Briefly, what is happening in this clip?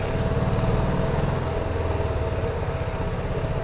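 BMW G310GS motorcycle's single-cylinder engine running at low revs as the bike rolls slowly.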